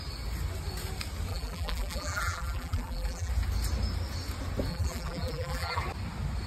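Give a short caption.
Outdoor ambience among garden trees: a low steady rumble of wind and handling noise, with faint scattered bird chirps and thin insect tones above it.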